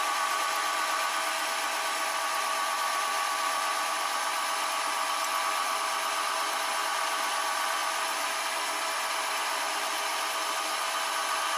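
Milling machine running steadily with a 1.5 mm end mill cutting semicircular slots in an engine reverser block, an even machine whine that holds at one pitch.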